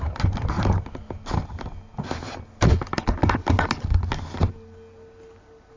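Close-up handling noise: a Nike Foamposite sneaker and hands rubbing and knocking against the webcam, in a quick run of clicks and thumps, the loudest about two and a half seconds in. It stops suddenly about four and a half seconds in.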